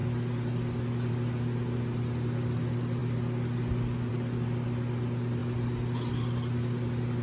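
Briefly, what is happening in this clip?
Steady electric hum of HO-scale model diesel locomotives running on the layout.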